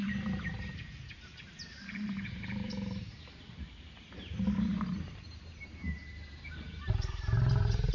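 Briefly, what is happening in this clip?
American bison bellowing.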